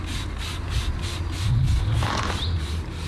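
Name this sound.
spray bottle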